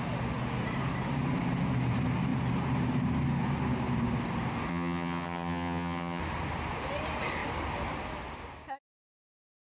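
Low, steady rumble of street traffic, a little louder in the middle. It cuts off abruptly into silence just before the end.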